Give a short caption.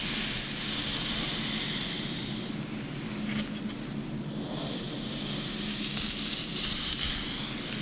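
Fingers running through and massaging long hair close to the microphone.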